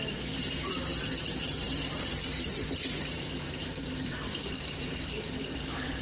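Kitchen sink tap running steadily, water pouring and splashing into the sink.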